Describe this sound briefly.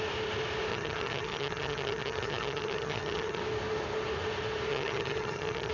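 Airbus A321neo's turbofan engines running at low thrust while the airliner rolls slowly on the ground: a steady whine over a loud rush.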